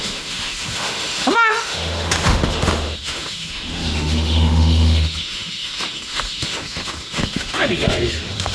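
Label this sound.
cattle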